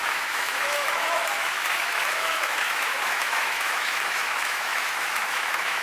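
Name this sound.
audience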